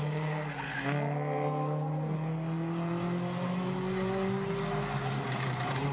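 Toyota Altis race cars' engines running hard through a corner, their pitch climbing slowly over several seconds.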